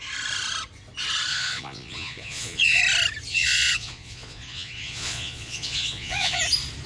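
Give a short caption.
Alexandrine parakeet chicks calling.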